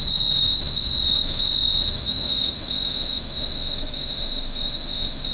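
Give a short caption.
Vinyl record playing through a Luxman 5C50 preamplifier's phono stage: a steady, high, shimmering trill like chirping crickets, which starts abruptly, with a softer low pulsing underneath.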